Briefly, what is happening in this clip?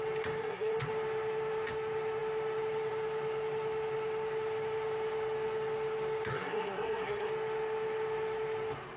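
Harrison M300 centre lathe started up and running steadily with a constant gear whine.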